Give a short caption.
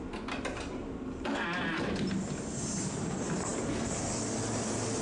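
Inside a Kintetsu limited express train as it stands at a station, with a steady rumble.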